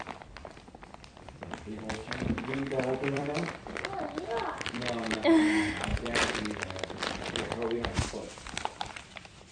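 Indistinct voices talking, with rustling and a few sharp knocks from the camera being handled, the loudest about five and a half and six and a half seconds in.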